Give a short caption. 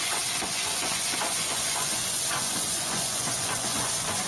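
Steam locomotive 30777 Sir Lamiel, a Southern Railway N15 King Arthur class 4-6-0, passing close by with a hiss of steam. The hiss grows steadily louder as the engine comes near.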